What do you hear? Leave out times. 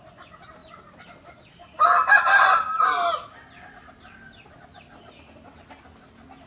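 Two short, rapid chirping trills.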